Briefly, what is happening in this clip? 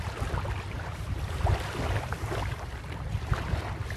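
Wind rumbling on the microphone over small waves lapping at the shoreline.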